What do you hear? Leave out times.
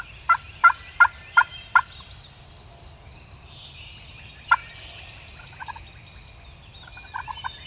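Turkey calling.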